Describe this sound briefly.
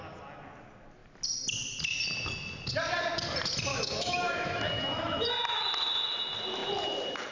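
Basketball game in a gym: players' voices calling out over the ball bouncing on the court floor, echoing in the large hall.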